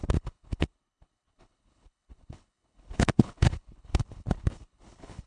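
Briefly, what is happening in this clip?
Microphone handling noise.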